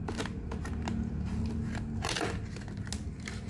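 Clear plastic blister packaging crackling and clicking as hands flex and pry it open around a new pair of pliers, in a run of sharp, irregular clicks with the loudest snap about two seconds in.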